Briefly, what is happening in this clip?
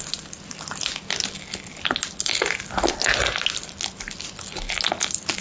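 Spatula stirring melted butter into chocolate cake batter in a glass mixing bowl.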